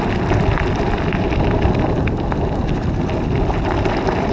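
Wind on the microphone and a dog scooter rolling over a dirt trail: a steady low rumble with a few faint clicks.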